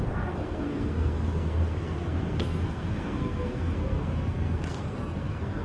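Urban street traffic: a car driving up the street toward the microphone, its engine and tyres making a low rumble that swells about half a second in and eases off near the end, over a steady background of traffic noise and voices.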